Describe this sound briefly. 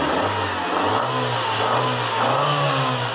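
Honda Civic's 1.6-litre four-cylinder engine running with the bonnet open, its revs rising and falling gently a couple of times.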